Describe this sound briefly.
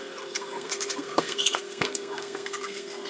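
Pencil drawing on paper: faint, irregular scratchy ticks of short strokes, over a steady hum.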